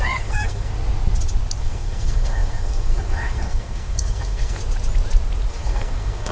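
Small birds calling in short, arched chirps: a quick run of them at the start, then a few more singly. There are faint high ticks between the calls.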